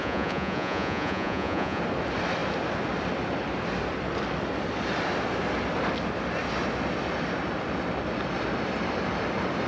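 Steady outdoor rush of wind and water, an even hiss with no distinct events.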